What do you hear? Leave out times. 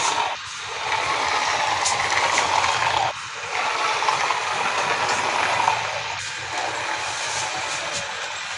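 A plastic toy truck's wheels rolling and grinding on rough concrete as it is pushed by hand.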